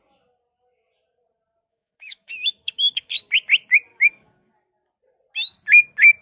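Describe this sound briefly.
Greater green leafbird (cucak ijo) singing loudly in three bursts of rapid, sharply falling whistled notes, with pauses between them.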